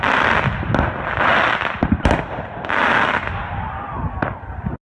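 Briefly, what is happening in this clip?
Fireworks going off: sharp bangs of bursting shells, spaced irregularly.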